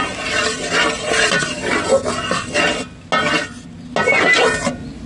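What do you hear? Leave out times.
Wooden spatula scraping and knocking against the inside of a thin metal wok, in several clattering bursts that each open with a sharp knock.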